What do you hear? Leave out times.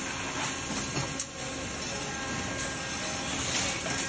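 Thermoforming plant machinery running: a steady mechanical din with sharp metallic clanks and knocks at irregular intervals.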